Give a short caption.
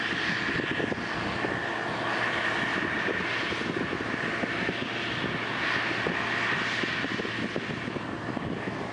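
Case IH 2188 Axial-Flow combine harvesting soybeans: its diesel engine and threshing machinery running steadily under load, with a steady high whine over the engine.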